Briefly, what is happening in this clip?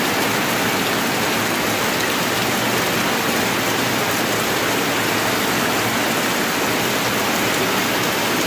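Heavy rain falling on a wet concrete yard and into a brimming plastic bucket.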